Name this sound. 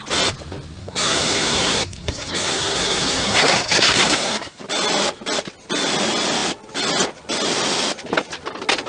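drill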